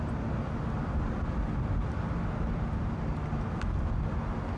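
Steady low outdoor rumble with no voices, and a single faint click about three and a half seconds in.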